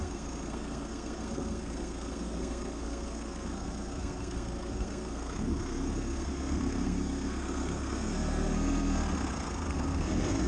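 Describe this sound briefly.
Dacia Duster driving slowly off-road.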